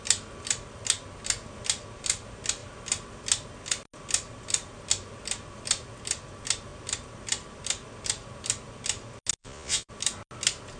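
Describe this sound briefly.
3D-printed plastic tourbillon escapement ticking: a faint, quick, even run of small plastic clicks as the balance wheel swings and the escape wheel steps round under hand tension on the gear.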